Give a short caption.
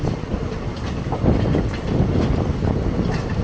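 Passenger train running along the track: a steady rumble with a continuous clatter of wheels clicking over rail joints.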